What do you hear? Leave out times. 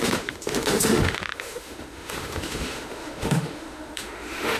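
A large cardboard shipping box being handled and opened: scattered knocks and scrapes of the cardboard.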